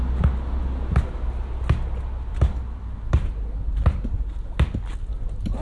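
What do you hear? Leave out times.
A hiker's footsteps climbing a steep dirt trail covered in fallen leaves.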